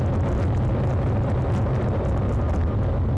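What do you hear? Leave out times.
Steady low rumble of a car driving on an open road, engine and tyre noise heard from inside the cabin, with a faint steady hum above it.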